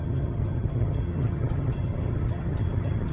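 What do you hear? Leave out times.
A train running by with a steady low rumble.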